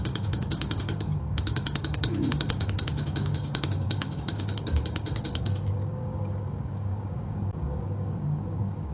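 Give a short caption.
Metal palette knife working thick wet acrylic paint, making fast sticky clicking and scraping as it mixes and spreads.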